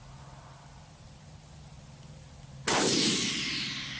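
A 6mm Creedmoor bolt-action rifle fires a single shot near the end, a sudden loud report whose echo rolls away over about a second.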